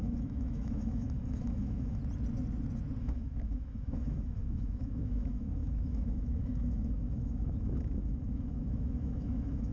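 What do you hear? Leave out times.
Steady low rumble of a moving bicycle: wind buffeting and road vibration on the bike-mounted camera as it rolls along the road.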